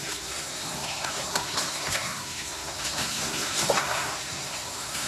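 Tap water running at a sink while hands are washed with soap, with a few small clicks and splashes.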